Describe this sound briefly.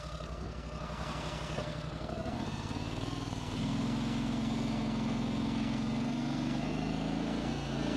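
Engine of a motorized shed mover running.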